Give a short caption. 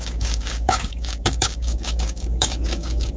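Metal spoon stirring and mashing fish cake paste in a stainless steel mixing bowl.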